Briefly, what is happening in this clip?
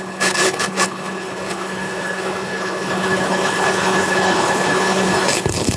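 Wire-feed (MIG) welder striking short tack welds on thin sheet metal.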